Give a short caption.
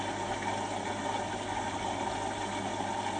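Washing machine mid-cycle.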